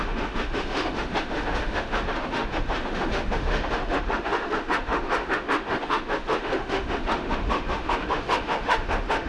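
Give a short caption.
Double-headed steam locomotives 3016 and 3642 working hard up a steep grade: a rapid, continuous chuffing of exhaust beats over the clatter of the carriages' wheels, heard from an open carriage window.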